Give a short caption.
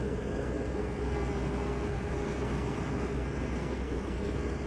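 Combine harvester running steadily at close range: a constant engine and machinery drone with a steady whine, as rice grain is augered out through its unloading pipe.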